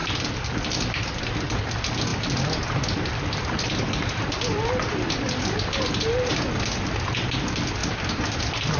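Light rain pattering: many small, scattered ticks over a faint steady hiss.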